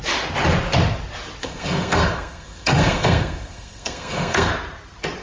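Overhead countershaft belt shifter being worked back and forth by its hand lever: a run of clunks and knocks, about one a second and some in quick pairs, as the shifter rod and linkage slide and the spring-loaded detent drops into its seat at each end of the stroke.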